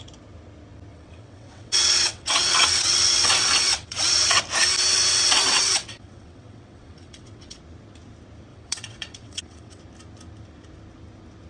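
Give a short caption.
Power drill drilling holes through a thin sheet-metal grill plate.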